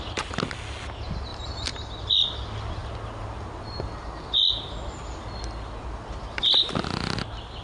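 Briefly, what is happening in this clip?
Common chaffinch calling.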